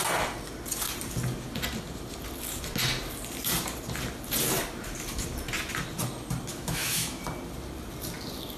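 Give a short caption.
Old masking tape being peeled off a paper mount board, with paper and card rustling and brief handling taps.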